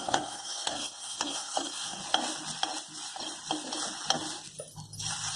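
Perforated metal ladle stirring and scraping damp sorghum grains around a hot metal kadai: rapid repeated scrapes, about three a second, over a steady hiss. The grains are heating but not yet popping.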